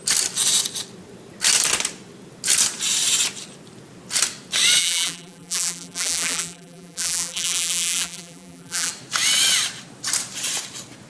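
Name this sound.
robot motor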